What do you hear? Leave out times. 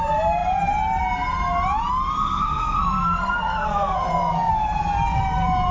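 Several fire brigade vehicle sirens wailing at once, their slow rising and falling tones overlapping out of step, over a low steady rumble.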